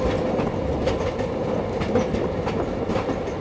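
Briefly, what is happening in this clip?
Passenger train running along the track, heard from an open-air excursion car: a steady rumble of wheels on the rails with a faint steady whine underneath and occasional short clicks.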